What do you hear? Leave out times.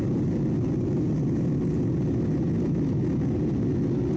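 Cabin noise of a jet airliner on approach with flaps extended: a steady roar of engines and rushing air.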